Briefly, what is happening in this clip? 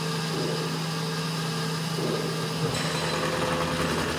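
Kotec plate beveling machine running with a steady hum.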